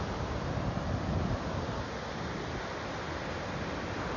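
Whitewater river rapids rushing steadily over rock ledges, a continuous even wash of water noise.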